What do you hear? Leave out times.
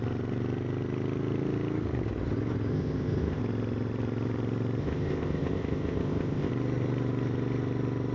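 Royal Enfield Interceptor 650's parallel-twin engine pulling uphill, heard through its exhaust, its note rising and falling with the throttle and breaking sharply in pitch several times.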